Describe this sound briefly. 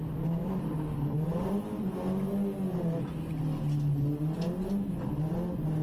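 Rallycross car engine heard from inside the cockpit at race pace, its pitch climbing and dropping repeatedly through gear changes and lifts.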